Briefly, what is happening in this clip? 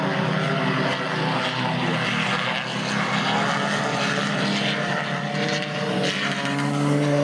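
Junior sedan race car engines running on a dirt speedway oval, their pitch rising and falling without a break as the cars accelerate down the straights and ease off into the turns.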